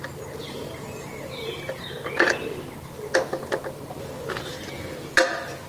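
Three sharp metallic clicks as a connecting-rod bearing cap with its shell bearing is fitted by hand onto a crankshaft journal of a Citroën U23 engine, the last click the loudest, with a few lighter ticks between.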